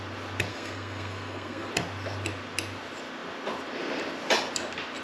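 Scattered small clicks and scrapes of a steel pick working in a brake caliper's piston bore, prying out the O-ring seals. A faint low hum runs underneath and stops about two and a half seconds in.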